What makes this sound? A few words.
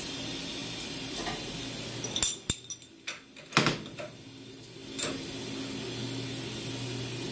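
air gun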